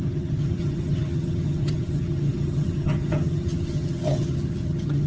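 Steady low rumble with a constant hum from machinery running in the room. A few light knocks and clicks come through it as plastic soap pitchers are handled on a stainless steel table.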